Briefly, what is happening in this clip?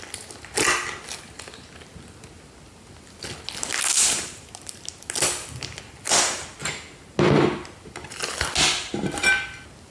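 Hands squeezing, folding and kneading glossy slime mixed with beads and glitter.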